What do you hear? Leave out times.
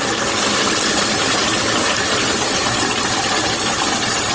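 Canned red kidney beans with their liquid poured into a hot pot of simmering sauce, giving a steady wet sizzle that eases slightly.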